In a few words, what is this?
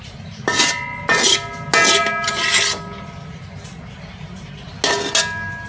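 wok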